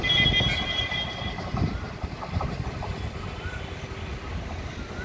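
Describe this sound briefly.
Passenger train's coaches rumbling along the rails as the train pulls away, the sound fading.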